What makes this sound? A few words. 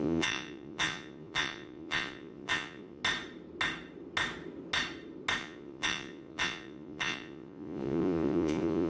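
hammer and anvil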